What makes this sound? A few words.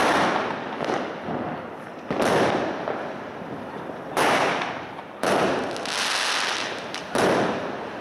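fireworks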